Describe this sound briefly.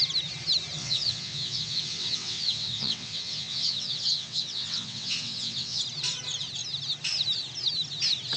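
A crowd of young chicks peeping nonstop: a dense chorus of short, high, falling cheeps.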